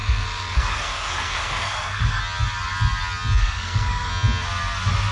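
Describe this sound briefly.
Electric hair clippers buzzing steadily as they cut a child's hair.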